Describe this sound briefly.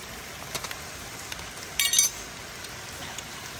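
Snail shells clicking and knocking as they are handled on a wire grill: a few sharp clicks.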